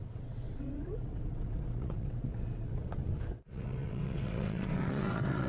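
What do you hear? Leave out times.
Car engine idling, heard from inside the cabin as a steady low hum.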